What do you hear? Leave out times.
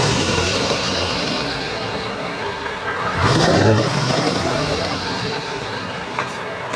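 Scania tractor unit's diesel engine running loudly as the truck drives slowly past and away.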